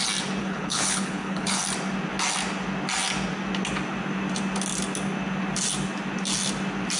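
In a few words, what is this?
ratchet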